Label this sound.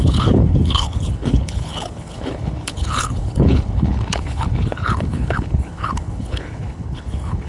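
ice chewing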